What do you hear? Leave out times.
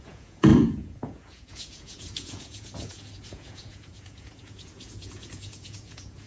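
Hands massaging a bare forearm.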